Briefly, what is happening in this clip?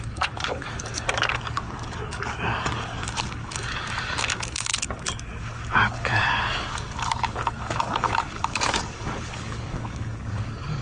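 Scattered clicks, snips and cracks of scissors cutting a live crab's shell for tautog bait, over a steady low hum.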